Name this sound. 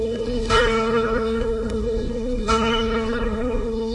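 church bell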